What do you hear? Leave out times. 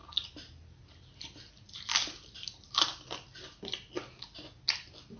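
Close-miked chewing of rice and dal eaten by hand.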